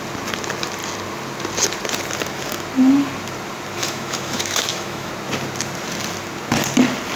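Plastic-wrapped cracker packets crinkling as they are handled, in a few short scattered rustles and clicks.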